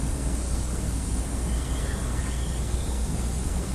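Steady hiss across the whole range with a constant low hum underneath: the background noise of the recording, heard during a pause in the narration.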